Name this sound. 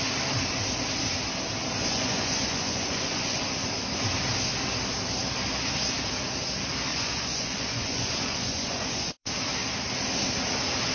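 spray gun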